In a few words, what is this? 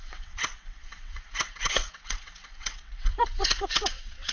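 airsoft gun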